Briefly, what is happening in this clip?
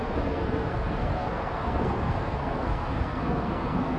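Steady wind rumble on the microphone.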